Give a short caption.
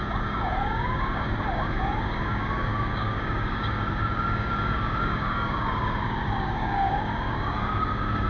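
An emergency vehicle siren wailing.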